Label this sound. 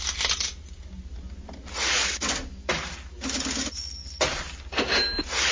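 metallic clink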